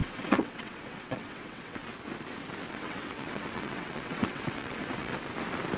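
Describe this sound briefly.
Steady hiss and crackle of an early-1930s optical film soundtrack, dotted with small clicks.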